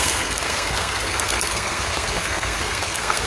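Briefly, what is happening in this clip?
Light rain falling steadily, with a few soft taps and knocks from handling.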